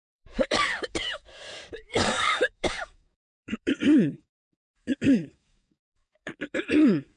Middle Age - Female - Clearing Throat
I drank a Coke before recording and the result was a lot of throat clearing during my narration. These are all real / genuine attempts at clearing my throat.
phlegm, clearing, throat, ahem, female, middle-age, smoker, mucous